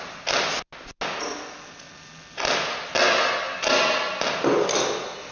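Large loudspeaker with a mummified mouse wired onto its cone, giving out about half a dozen sudden harsh bursts of noise that each die away over about a second. The sound cuts out completely twice, briefly, about half a second in.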